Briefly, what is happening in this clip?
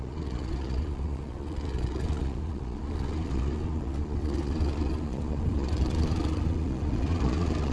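Class 37 diesel locomotive's English Electric V12 engine running as the locomotive approaches and draws alongside, its low rumble growing steadily louder.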